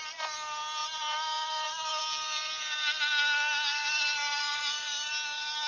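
Cordless jigsaw cutting through plywood, a steady high-pitched motor whine. It stops for a moment near the end and starts again.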